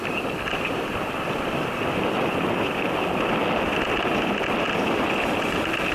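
Mountain bike ridden downhill on a dirt singletrack: steady wind rush on the camera microphone and tyre noise, with short clatters and rattles from the bike over trail bumps that come more often in the second half.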